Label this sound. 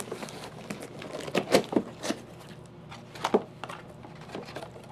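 cardboard box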